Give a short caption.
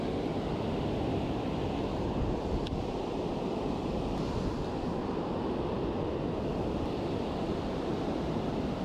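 Water pouring over a low dam spillway: a steady rush of falling water.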